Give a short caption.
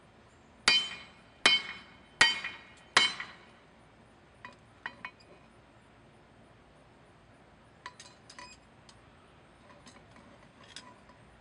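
Hand hammer striking a hot claw-hammer head held in tongs on a steel plate used as an anvil, forging it out into a hatchet blade.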